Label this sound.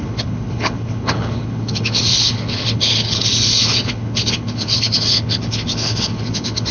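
marker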